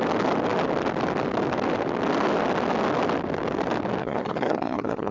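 Steady, loud rush of wind over the microphone of a moving motorcycle, mixed with engine and road noise while riding at speed.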